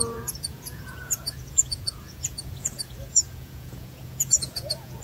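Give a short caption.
European goldfinches twittering faintly: many scattered, thin, high chirps.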